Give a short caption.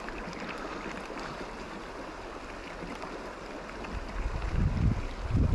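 River water rushing steadily.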